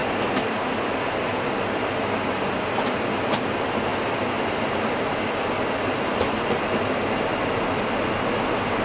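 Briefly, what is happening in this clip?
Steady rushing noise in the cockpit of an Embraer E195 jet airliner in descent: air rushing past the nose and windshield, mixed with the air-conditioning. A few faint clicks come through it.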